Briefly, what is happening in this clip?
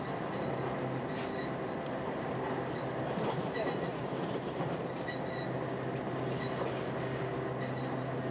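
Steady running noise inside the cabin of a JR Shikoku 2000 series diesel limited-express train: a low, even engine drone and wheels rolling on the rails, with occasional faint clicks of rail joints.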